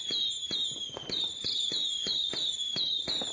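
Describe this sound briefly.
A consumer fireworks cake firing shot after shot.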